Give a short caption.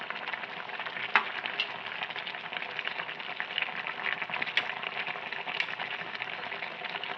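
Broth simmering with a steady sizzle in a wok of malunggay leaves and tilapia. After a short break, a metal spatula stirs through it, with sharp clinks and scrapes against the pan.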